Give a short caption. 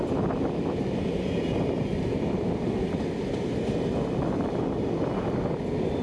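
Belgian Série 27 electric locomotive and its M4 passenger coaches rolling past: a steady, loud rumble of steel wheels on rail.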